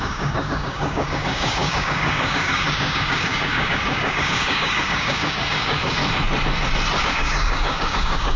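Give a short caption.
Heritage steam train running on the line, its wheels clattering over the rail joints.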